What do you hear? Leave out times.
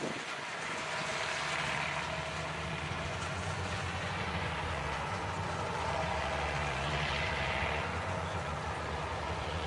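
Rice combine harvester running in the field: a steady low engine hum under the rushing noise of the machine at work.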